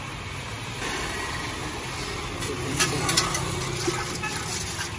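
Steady low rumble of passing street traffic, with a few light clicks about three to four seconds in.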